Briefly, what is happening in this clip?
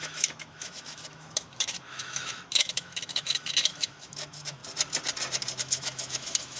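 A thin hand tool scraping and rasping over the Morris Minor engine's cast-iron cylinder block face and around the bores in quick short strokes, cleaning off deposits with the head removed.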